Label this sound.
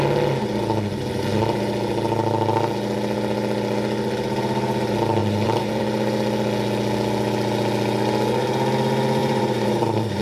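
truck engine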